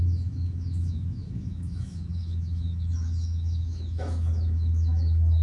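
Small birds chirping in a quick, continuous run of short high notes over a steady low hum.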